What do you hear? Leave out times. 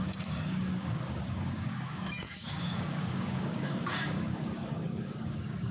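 A steady low mechanical drone.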